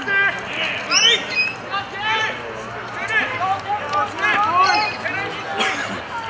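Distant shouts and calls from players across an open football oval, too far off to make out words, coming in short bursts throughout.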